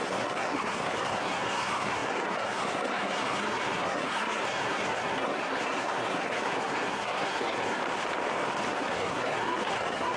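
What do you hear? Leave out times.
Outboard motorboat under way, with wind on the microphone and water rushing past over the engine's drone.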